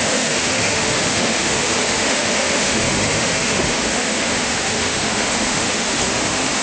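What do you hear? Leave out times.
A Maruti Gypsy 4x4's engine running as it drives through a stream crossing on an off-road track, under a steady rush of noise.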